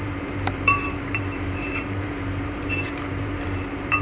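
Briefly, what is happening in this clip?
Steady low hum with a few sharp clinks of a fork against a ceramic bowl.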